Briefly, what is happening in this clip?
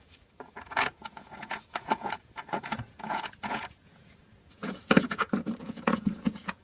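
Metal belt cover of a Yanmar 3YM30 diesel being handled and fitted back on by hand, with its bolts: scattered clicks, scrapes and a few dull knocks in short clusters.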